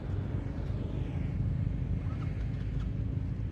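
A steady low motor rumble with a faint hum, running evenly throughout.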